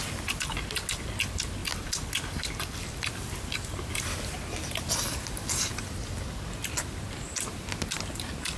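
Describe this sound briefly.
A person eating, close to the microphone: biting and chewing.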